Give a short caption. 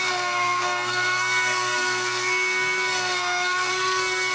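Handheld trim router running steadily as it trims overhanging formica laminate flush along a countertop edge.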